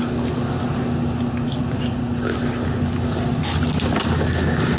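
A Maine Coon cat crunching and chewing a freeze-dried chicken treat, with soft scattered crunches and a run of sharper, louder crunches about three and a half to four and a half seconds in and again near the end.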